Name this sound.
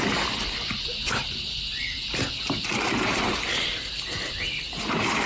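water splashing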